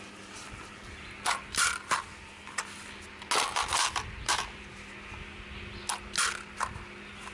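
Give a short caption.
Smith & Wesson M&P15 AR-15 rifle being handled: a long, irregular string of sharp metallic clicks and clacks from its controls and action, some coming in quick pairs or clusters.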